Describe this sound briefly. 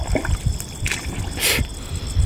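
Water trickling and sloshing in an uneven low rumble at the river's edge, under a steady high-pitched insect trill.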